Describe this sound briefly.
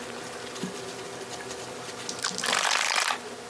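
Hand-handling noise over a steady faint buzzing hum.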